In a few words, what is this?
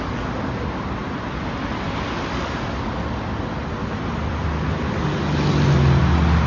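road traffic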